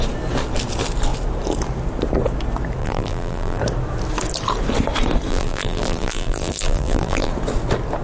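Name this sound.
eating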